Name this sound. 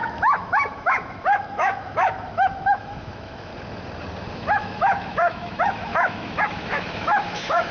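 dog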